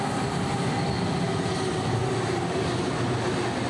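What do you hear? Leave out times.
British Rail Class 59 diesel-electric freight locomotive.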